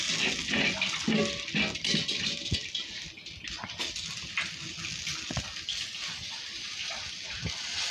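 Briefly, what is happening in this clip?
Batter dumplings sizzling steadily in the cups of a paniyaram pan, with scattered clicks and scrapes of a metal spoon against the pan as they are turned.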